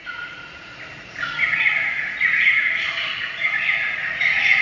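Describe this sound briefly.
Recorded birdsong. It opens with falling whistled phrases of a Malabar whistling thrush.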